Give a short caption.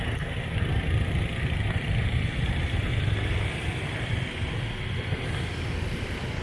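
Steady road traffic noise with vehicle engines and a constant low rumble, heard while moving along a busy city street.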